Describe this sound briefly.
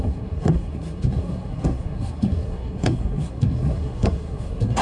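Car driving slowly over a snowy road, heard inside the cabin.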